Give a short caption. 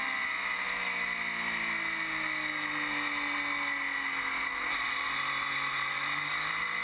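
Triumph Daytona 675's three-cylinder engine at racing speed, picked up close to the exhaust.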